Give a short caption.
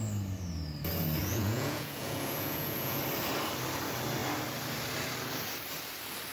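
Drag-racing pickup trucks' engines revving hard as their rear tyres spin in smoking burnouts, the revs rising and falling.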